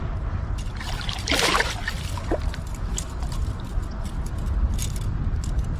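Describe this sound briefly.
Water sloshing and splashing.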